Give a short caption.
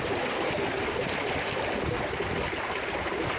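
Water splashing and gurgling steadily along the hull of a small wooden sailing boat moving under sail through choppy water.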